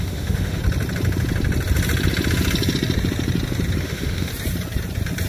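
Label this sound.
diesel engine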